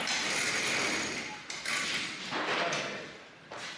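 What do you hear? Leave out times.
Hiss of air rushing from a hose-fed wand.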